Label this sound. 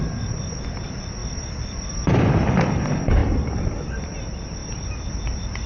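fireworks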